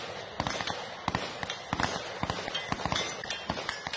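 Gunfire from an armed gang clash, played from a low-quality phone recording. Irregular sharp cracks come roughly two or three a second over a steady hiss.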